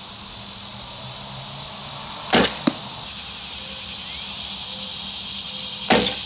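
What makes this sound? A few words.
bow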